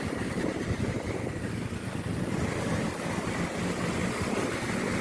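Wind rushing over the microphone of a moving motorcycle, with its engine running steadily underneath.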